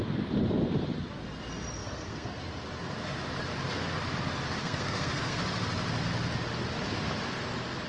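Street traffic noise, with a passing vehicle swelling to its loudest about halfway through and easing off near the end. A few low rumbling thumps come in the first second.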